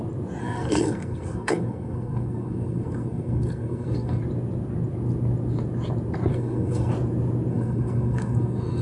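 Close-up eating sounds: a person chewing and biting soft rice noodles, with faint mouth clicks. Two sharp clicks stand out about a second and one and a half seconds in, over a steady low hum.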